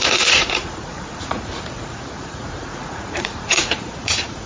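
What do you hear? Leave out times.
Plastic Lego bricks clicking and clattering as they are handled and sorted, in scattered clusters of sharp clicks with short pauses between.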